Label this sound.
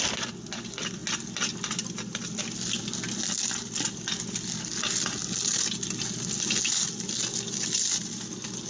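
frying food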